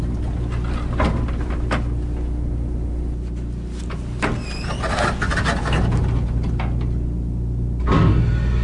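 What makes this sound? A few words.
elevator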